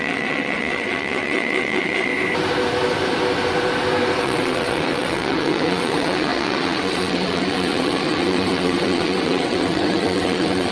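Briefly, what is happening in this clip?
TSE95-P co-rotating twin-screw food extruder line running, a loud steady mechanical noise.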